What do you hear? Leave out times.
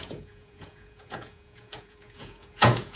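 Scissors cutting through a strip of sticky-backed hook-side Velcro.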